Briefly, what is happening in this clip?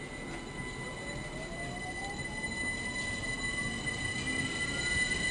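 London Overground Class 378 electric train pulling away and accelerating. Its motors whine in tones that rise in pitch, over a steady high-pitched squeal and the rumble of wheels on rail.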